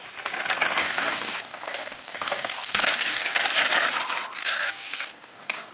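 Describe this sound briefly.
Mountain bike tyres rolling and skidding over dry forest dirt and pine litter, rising and falling in several swells, with scattered clicks and rattles from the bike.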